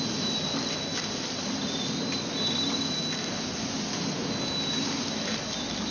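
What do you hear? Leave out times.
Horizontal flow-wrap packing machine running steadily as it feeds printed film and wraps foam pads, a constant mechanical drone with a thin high whine held throughout.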